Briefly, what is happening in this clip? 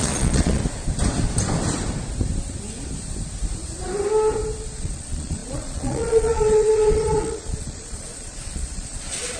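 Young cattle mooing several times.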